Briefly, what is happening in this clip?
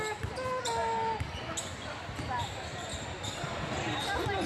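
Basketball dribbled on a hardwood gym floor, with sneakers squeaking in short chirps on the court and spectators talking in the echoing hall.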